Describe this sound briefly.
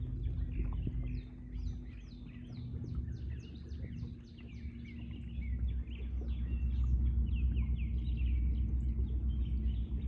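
Several birds singing and calling.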